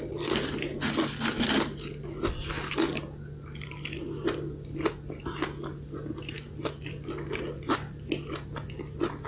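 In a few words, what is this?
chewing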